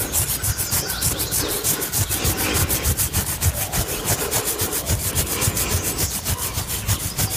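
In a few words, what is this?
fur scratching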